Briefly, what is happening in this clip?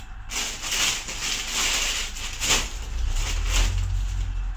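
Plastic packaging crinkling and rustling as clothes are unwrapped and handled.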